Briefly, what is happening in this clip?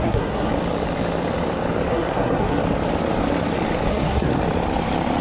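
Piston propeller engines of light aircraft running, with a Cessna 337 Skymaster taxiing.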